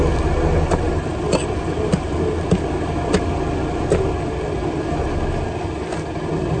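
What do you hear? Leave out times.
Hatchet chopping at a mass of tree roots blocking a manhole.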